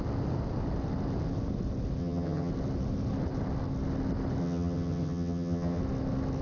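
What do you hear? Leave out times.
Motorcycle engine running steadily at cruising speed on the highway, with heavy wind rush on the microphone.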